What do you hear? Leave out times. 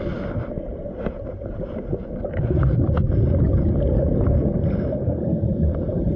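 Underwater sound picked up by a camera during a scuba dive.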